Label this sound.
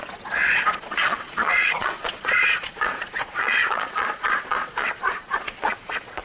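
duck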